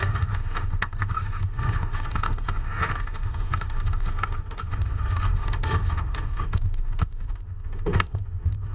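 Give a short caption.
Wind buffeting the microphone of a camera mounted at the top of a small sailboat's mast, giving a steady rumble. Irregular knocks and rattles from the boat and rigging sound over it.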